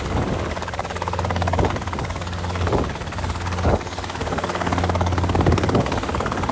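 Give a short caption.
Robinson R22 helicopter hovering low to land, its rotor and piston engine running with a steady low drone over a rushing noise.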